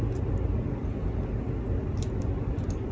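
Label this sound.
lock pick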